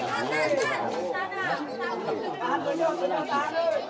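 Several people talking over one another close to the microphone: spectators' chatter, with no single voice standing out.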